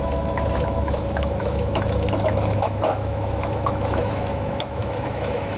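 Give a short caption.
Steady drone of a lawnmower engine running, with light metallic clicks from the hand crank of a swing-back trailer jack being turned.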